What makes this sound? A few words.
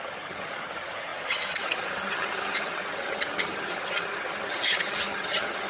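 handling noise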